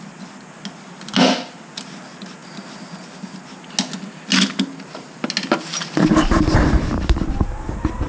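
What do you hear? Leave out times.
Scattered metal clicks and knocks from a glue-on dent puller being worked on a motorcycle's steel fuel tank.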